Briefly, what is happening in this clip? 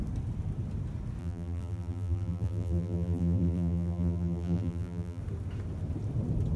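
Rain falling.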